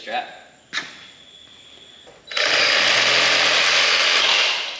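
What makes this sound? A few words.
power tool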